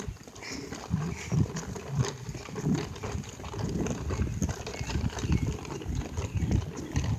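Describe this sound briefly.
A puppy making faint, irregular small sounds.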